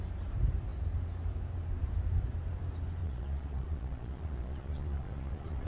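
Outdoor ambience: a steady low rumble under an even hiss, with a few faint bird chirps.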